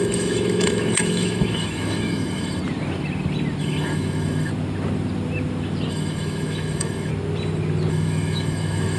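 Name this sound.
birds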